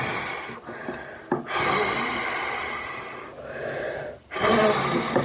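A woman blowing hard through pursed lips, three long puffs of breath with short pauses between them. A few light clicks come near the end.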